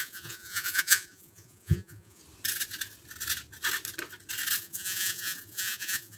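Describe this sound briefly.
Small kitchen knife peeling whole apples.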